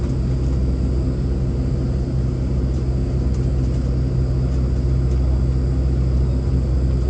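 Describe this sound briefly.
Airport transfer bus driving, heard from inside its passenger cabin: a steady low engine and road rumble.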